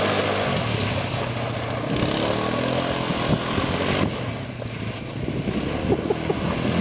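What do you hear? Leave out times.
Quad bike (ATV) engine running and revving up and down again and again as it is ridden in tight turns on loose gravel, with gravel crackling and spraying under the tyres.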